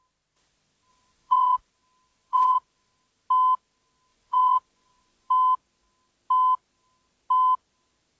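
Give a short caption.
Countdown-leader beeps.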